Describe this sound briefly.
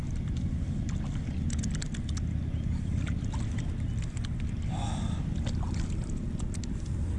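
A steady low rumble of wind on the camera microphone aboard a kayak, with scattered small clicks and light splashes of water around the hull.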